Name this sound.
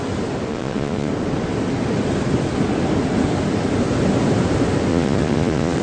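rushing noise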